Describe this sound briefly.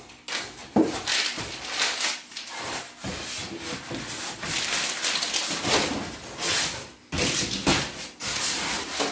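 Packing handling noise: styrofoam and cardboard scraping and rubbing as the packing is pulled out of a shipping box, with plastic wrapping rustling.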